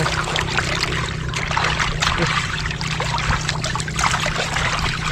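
Shallow muddy water splashing and sloshing in many short, irregular splashes as stranded fish thrash in the mud and a person wades and grabs them by hand, over a steady low rumble.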